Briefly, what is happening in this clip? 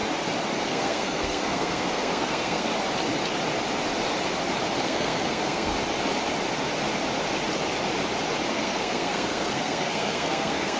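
Shallow river rushing steadily over rocks and small rapids.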